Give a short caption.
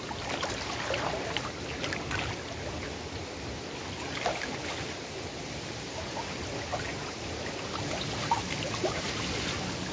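Small lake waves lapping and splashing against rocks at the shoreline in irregular surges.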